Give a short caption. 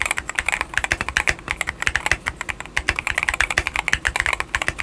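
Fast, continuous typing on an Akko MOD007 mechanical keyboard modded with an FR4 plate, PE foam and tempest tape, fitted with NK Silk Black linear switches and XDA-profile PBT keycaps. The rapid key clacks pause briefly a few times.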